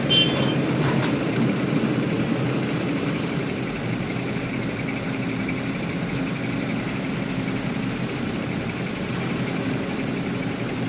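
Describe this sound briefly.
Heavy diesel engine running steadily.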